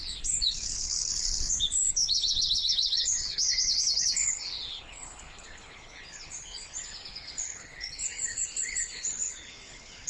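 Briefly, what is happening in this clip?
Woodland songbirds singing: a continuous chorus of high, fast trills and chirps from several birds.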